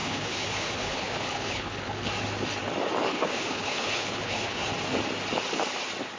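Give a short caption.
A longtail boat's engine runs steadily under way, mixed with a rush of wind and splashing water from the wake.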